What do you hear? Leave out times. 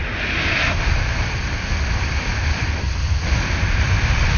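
Wind rushing steadily over an action camera's microphone during a parachute descent, with a brief louder buffet now and then.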